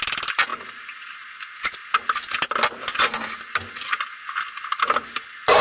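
Metal clinks and rattles of wrenches and loose parts as a motorcycle front wheel is unbolted and lifted out of its fork. Near the end a grinder cuts in suddenly and runs against the steel fork tubes, its pitch wavering under load.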